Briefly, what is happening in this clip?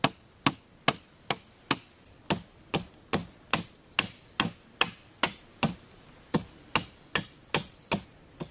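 Machete blade chopping into a green bamboo pole resting on a log.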